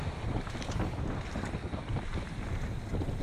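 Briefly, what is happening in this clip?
Heavy wind buffeting a camera microphone on a fast mountain bike descent, with the tyres rolling over a dirt trail and the bike knocking and rattling over bumps throughout.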